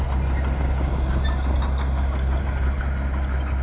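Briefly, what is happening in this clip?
Bulldozer's heavy diesel engine running steadily under load.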